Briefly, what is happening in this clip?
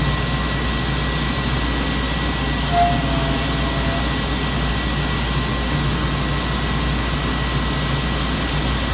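CNC router milling ¾-inch dog holes in a plywood workbench top with a ½-inch bit, running under the steady rush of its vacuum hold-down pump and dust collection, with a thin steady high whine.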